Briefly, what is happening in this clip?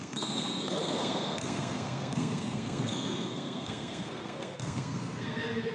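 Basketballs being dribbled on an indoor gym floor, a steady run of bounces echoing in a large hall, with short high sneaker squeaks and players' voices.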